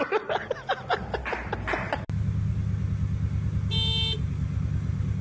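A high-pitched voice in short broken bursts. After an abrupt cut, a car's engine hum is heard from inside the cabin, with one short car horn toot about three and a half seconds in.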